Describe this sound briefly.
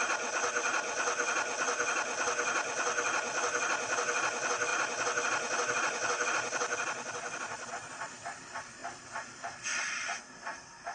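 Hornby model A4 steam locomotive's Digitrains sound decoder playing steam exhaust chuffs.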